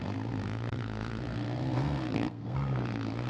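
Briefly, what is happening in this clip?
Motocross motorcycles racing on a dirt track, their engines revving up and falling back again and again as the riders power through the corners.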